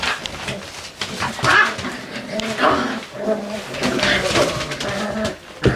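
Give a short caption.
Cocker spaniel puppies vocalising as they play-fight.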